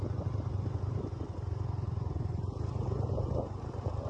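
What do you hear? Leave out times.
Motorcycle engine running steadily while the bike is ridden along, heard from the pillion seat.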